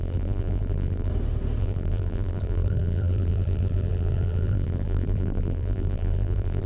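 Kawasaki Ninja 1000SX's inline-four engine running as the motorcycle is ridden at low speed, over a constant low rumble. From about two and a half seconds in, the engine note holds steadier and a little louder for about two seconds.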